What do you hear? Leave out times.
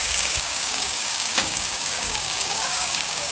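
Sausage, peppers and onions frying in a cast-iron skillet: a quiet, steady sizzle.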